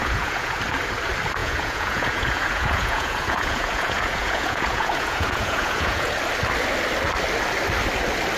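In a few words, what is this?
stream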